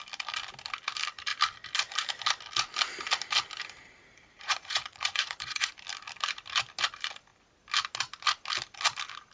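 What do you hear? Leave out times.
2x2x2 Rubik's cube (pocket cube) being turned quickly by hand: fast runs of plastic clicking as the layers snap round, broken by several short pauses.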